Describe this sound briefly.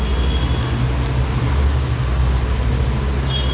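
Steady low rumble of a car's engine and road noise, heard from inside the moving car.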